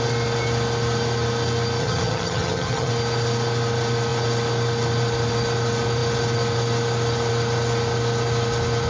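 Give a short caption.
Propane filling pump running with a steady hum while a BBQ propane tank is being filled.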